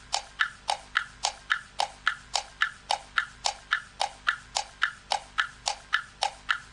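Clock ticking: a sharp, even tick about three and a half times a second.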